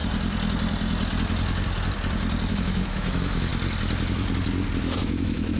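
Yamaha FZS600 Fazer's inline-four engine idling steadily, with a brief knock about four and a half seconds in.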